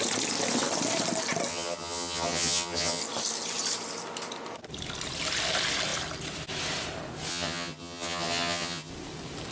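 Streams of coloured liquid pouring and splashing onto sponges in a plastic tub. About four and a half seconds in, the sound changes to soaked sponges being squeezed in soapy water, squelching and dribbling in a few separate squeezes.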